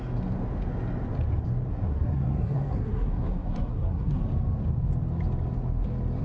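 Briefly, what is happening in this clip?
Steady low rumble of a car's engine and tyres on the road, heard from inside the moving car's cabin.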